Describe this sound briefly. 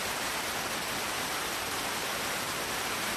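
Steady, even hiss of rainforest background noise.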